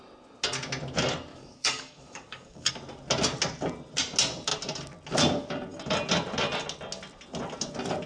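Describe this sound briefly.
Hands at work on wiring and a sheet-metal cover panel: scattered clicks, taps and rattles.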